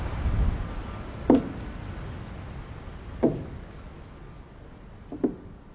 Saint-Nazaire, France - chocs
Just got a piece of metal, and hit barely everything that was around with.
22 September, 19:40